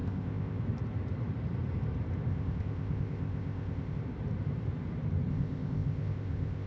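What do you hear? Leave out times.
Steady road noise inside a moving car's cabin: a low, even rumble of tyres on wet pavement and engine hum.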